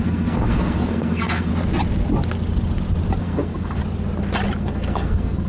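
A vehicle engine idles steadily, with scattered knocks and clatter as gear is handled around a UAZ van's open doors.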